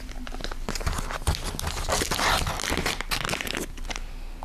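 Wax melt packaging crinkling and rustling as it is handled, a dense run of crackles with a few sharp clicks.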